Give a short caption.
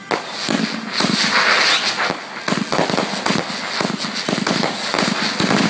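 Fireworks finale: aerial fireworks bursting overhead in a rapid barrage. Many sharp bangs come close together over continuous crackling.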